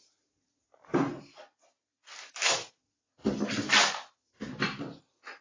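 Handling noises from a folding table with a wooden top and metal legs as its foam corner protectors are pulled off: about six short bursts of scraping, rustling and knocking, the loudest about two-thirds of the way through.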